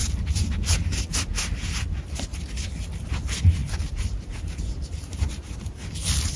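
Fingers rubbing and pressing a braided nylon paracord collar, making short scratchy strokes of cord on cord, with one light bump a little past halfway.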